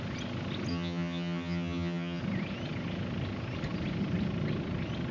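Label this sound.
hum and birds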